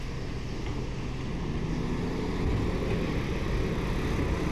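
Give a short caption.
Heavy diesel engines work steadily while a wheel loader fills a steel tipper trailer with gravel.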